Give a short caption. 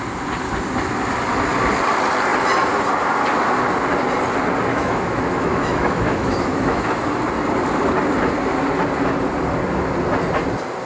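Apolo series 2400 diesel railcar set passing close by.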